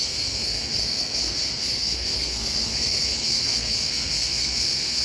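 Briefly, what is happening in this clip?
Crickets chirping in a dense, steady, high-pitched chorus on a summer evening.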